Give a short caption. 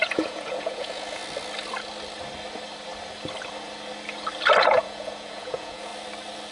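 Underwater sound close to a pod of bottlenose dolphins.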